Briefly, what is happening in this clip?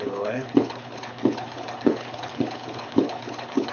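Kenmore 158.1914 oscillating-hook sewing machine running fast, doing free-motion embroidery with no presser foot fitted: a steady motor hum with a regular knock of the needle and hook mechanism.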